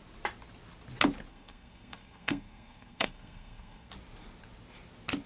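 A stack of trading cards being flipped through by hand, each card slid off the stack with a short sharp click or snap. There are about seven, unevenly spaced, roughly one a second.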